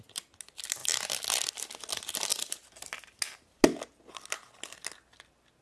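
Crinkling and tearing as the plastic wrapper is stripped off a plastic toy surprise egg. A single sharp snap about three and a half seconds in as the egg's two plastic halves pop apart, then lighter crinkles of the packet inside.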